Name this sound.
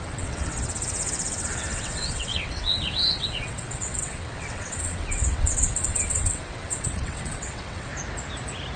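bird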